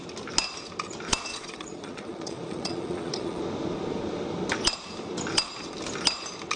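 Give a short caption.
Treadle hammer blows on a handled top tool held against a mokume gane billet on the anvil.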